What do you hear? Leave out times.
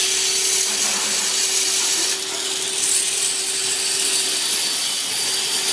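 Factory machinery working brass rod, running steadily: a loud constant noise with a steady hum-like tone, a lower tone coming and going, and light knocks now and then.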